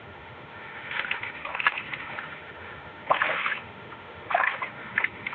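Water splashing in several short bursts at the reedy bank as a hooked pike is landed by hand.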